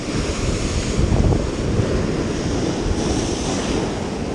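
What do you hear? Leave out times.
Ocean surf breaking and washing over jetty rocks, with wind buffeting the microphone.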